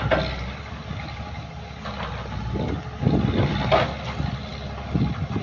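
Tracked hydraulic excavator's diesel engine running as the machine works in the mud, heard from a distance, with a few brief sharper sounds over the steady engine noise.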